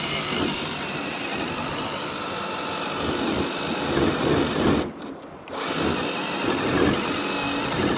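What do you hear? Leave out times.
Electric motor and geared drivetrain of an Axial SCX10 III RC crawler whining as it crawls through loose sand, cutting out briefly several times as the throttle is let off.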